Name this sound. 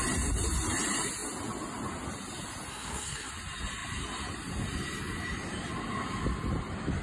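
freight train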